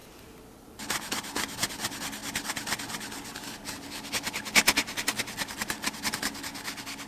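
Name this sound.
cloth on leather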